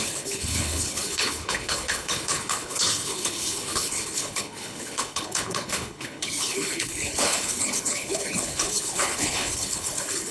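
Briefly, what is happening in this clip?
Steel spoon beating eggs and yogurt in a stainless steel bowl.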